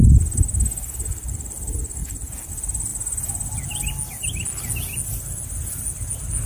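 Steady outdoor insect chorus, a high pulsing trill that runs on without a break. A bird chirps a few quick notes about four seconds in, and a brief low rumble hits the microphone at the very start.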